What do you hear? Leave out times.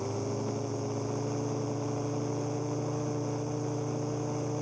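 Stihl FS 70 R two-stroke string trimmer engine.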